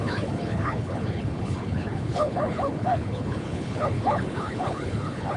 Boardwalk, Toronto, ON, Canada - WLD 2018: Woodbine Beach
Sunbathers, waves, etc, at Woodbine Beach, east Toronto.
18 July 2018, 15:07